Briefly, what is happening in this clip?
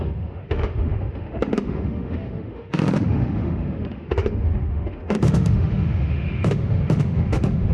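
Aerial fireworks shells bursting one after another in sharp, irregular bangs over a low rumble.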